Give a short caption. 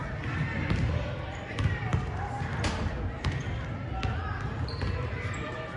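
Several basketballs bouncing on a hardwood gym floor during warm-ups: many irregular, overlapping thuds, echoing in the large gym, over indistinct chatter of voices.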